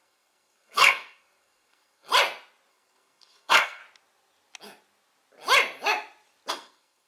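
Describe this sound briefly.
A dog barking.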